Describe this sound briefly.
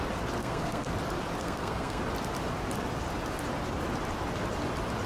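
Steady rain falling, an even hiss with scattered sharp ticks of single drops.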